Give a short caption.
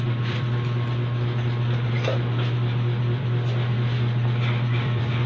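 Barber's scissors snipping hair every so often over a steady low hum.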